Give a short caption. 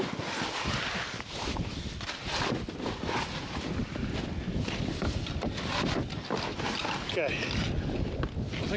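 Shovel digging and scraping through snow and slush in irregular strokes, clearing it from in front of a snowmobile's track that is stuck in slush.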